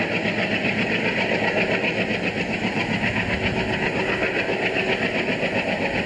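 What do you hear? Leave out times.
Diesel passenger train running, hauled by an ALCO diesel locomotive: engine noise mixed with the wheels running on the rails, steady and unchanging throughout.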